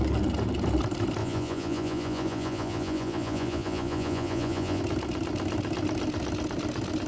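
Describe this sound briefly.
Yamato domestic sewing machine stitching a seam in thin fabric.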